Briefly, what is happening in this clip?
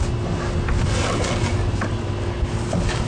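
Wooden Adirondack chair made of 2x4 lumber being grabbed, lifted and carried: scattered light knocks and bumps of the wood.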